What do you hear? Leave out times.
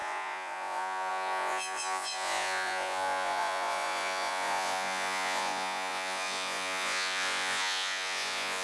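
Freight train led by BNSF diesel locomotives passing.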